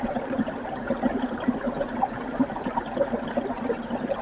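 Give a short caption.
Small shallow stream flowing over and around rocks: a steady trickle with many small gurgles and plops.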